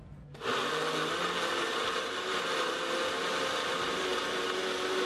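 Signora nutri blender (a personal blender with an upturned cup on a motor base) switching on about half a second in and running steadily, grinding red chillies, garlic, shallots and shrimp paste with a little water into a wet paste.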